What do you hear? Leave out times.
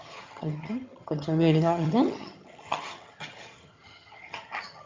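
Hands squeezing and kneading crumbly dough in a plastic bowl.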